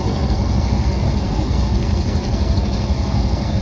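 Diesel engine of a small 0-6-0 shunting locomotive, MD&HB No. 45, running steadily with a low, even drone.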